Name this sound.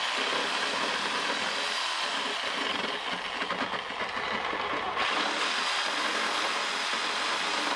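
power saw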